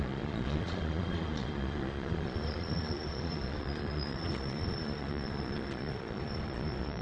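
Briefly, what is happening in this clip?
PATH PA-5 subway car rumbling along the rails in a tunnel, slowing.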